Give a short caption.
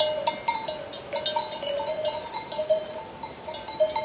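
Sheep bells ringing and clanking irregularly, their tones sounding on without a break.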